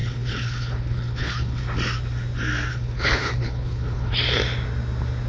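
Short breathy puffs and sniffs of breath, one or two a second, the two strongest near the end, over a steady low electrical hum.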